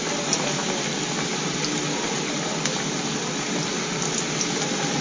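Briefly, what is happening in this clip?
Onion pakoras deep-frying in hot oil in a kadhai: a steady bubbling sizzle, with small pops and crackles scattered through it.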